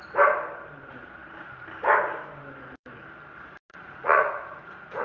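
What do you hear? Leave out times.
A dog barking repeatedly, about a dozen short barks at irregular gaps, over a steady background hum.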